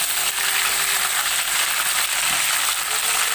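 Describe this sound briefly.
Marinated chicken pieces deep-frying in hot oil in a wok.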